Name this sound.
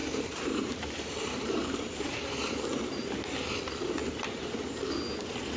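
milking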